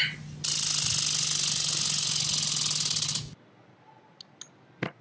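Squirrel chattering: a short sharp call, then a fast, buzzing run of chirps for about three seconds that cuts off, followed by a few faint clicks.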